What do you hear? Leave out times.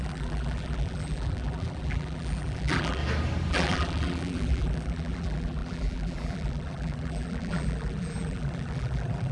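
Low steady rumble of a car creeping along in a queue, heard from inside its cabin.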